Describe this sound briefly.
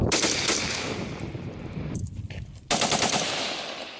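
Gunfire from semi-automatic firearms, each shot trailing off in an echo.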